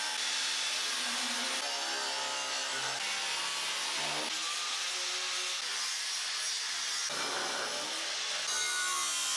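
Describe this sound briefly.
Angle grinder cutting steel plate off chassis outriggers, its whine shifting in pitch as it cuts.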